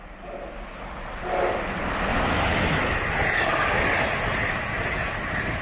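A MARC express passenger train passing close by at over 100 mph: the rush builds sharply about one and a half seconds in as the Siemens Charger locomotive goes by, then holds as a steady loud rush of the bilevel coaches running past.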